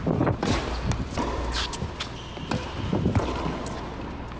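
Tennis ball being bounced and struck, heard as several sharp knocks at uneven intervals, with the loudest cluster about half a second in.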